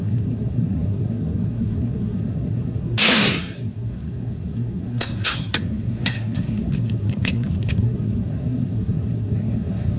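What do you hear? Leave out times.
Two rifle shots, each a sharp crack with a short ring after it.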